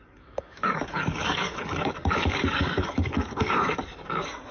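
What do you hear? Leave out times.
Yorkshire terrier attacking a large cardboard box, scraping and biting at the cardboard in repeated bouts.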